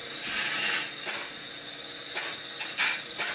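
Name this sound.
puppy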